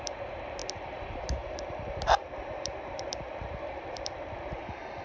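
Steady CB radio static hissing from the speaker, with scattered short clicks of buttons being pressed on the radio and one louder knock a little before halfway.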